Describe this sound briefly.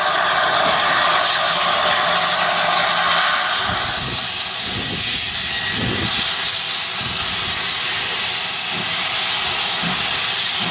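GWR 2884 Class 2-8-0 steam locomotive No. 3822 with steam escaping in a loud, steady hiss.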